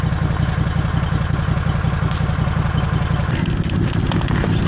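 A vehicle engine idling steadily as it warms up after a cold start. From about three and a half seconds in, a quick run of sharp clicks and crunches is heard over it.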